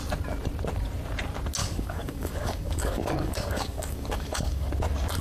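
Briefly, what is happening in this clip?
Close-miked chewing and slurping of stir-fried chow mein noodles, with many short, sharp wet mouth clicks and smacks.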